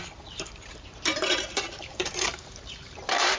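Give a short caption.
Water running from an outdoor plastic garden tap in a thin stream onto paving stones.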